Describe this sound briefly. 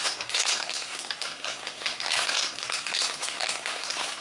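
Scissors cutting through a thin plastic poly mailer bag, the plastic crinkling and rustling in a run of irregular short crackles as the bag is handled.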